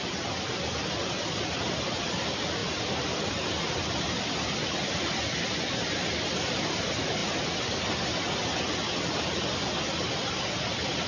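Water cascading down the concrete face of a dam spillway: a steady, even rush of falling and churning water.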